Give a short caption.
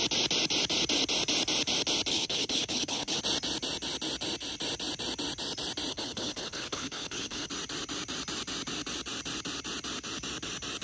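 Spirit box scanning through radio stations: a steady hiss of static chopped by a fast, even rhythm of short dropouts as it sweeps from frequency to frequency.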